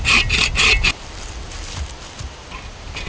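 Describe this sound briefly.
Hand saw cutting across a barked log: quick back-and-forth rasping strokes in runs.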